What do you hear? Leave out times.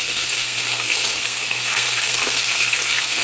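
Food sizzling and frying in a hot pan: a steady hiss with scattered crackles and pops.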